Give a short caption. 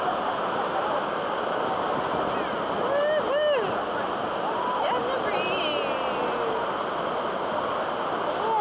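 Niagara Falls: a steady roar of water plunging onto rocks and churning white water at its base, heard up close through the spray. Short shouts and calls from people come through it now and then.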